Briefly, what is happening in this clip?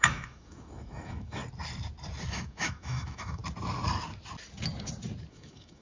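Light metal scrapes and ticks from a pick and a screwdriver worked at a new two-stroke piston's pin bore, with a few sharp clicks.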